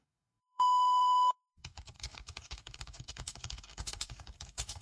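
A loud, steady bleep tone lasting under a second, followed by a rapid run of keyboard-typing clicks for about three and a half seconds, synced to the channel's title card being typed out on screen.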